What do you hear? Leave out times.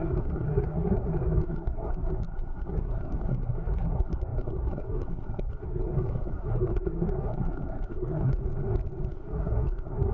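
Wind and road noise picked up by an action camera riding along with bicycles on a wet street.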